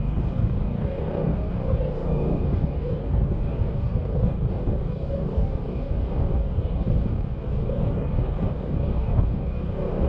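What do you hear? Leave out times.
Yamaha XMAX maxi-scooter's single-cylinder four-stroke engine running while riding, its note shifting up and down over steady road and wind noise.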